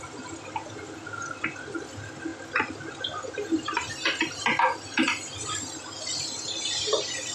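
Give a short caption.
Chopped green bell pepper tipped from a plastic container into a hot wok, with a run of light taps and clicks as the pieces drop and a spatula scrapes the pan.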